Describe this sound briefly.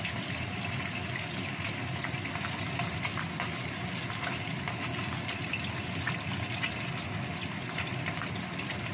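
Salmon pieces frying in oil in a wok: a steady sizzle with scattered pops and crackles.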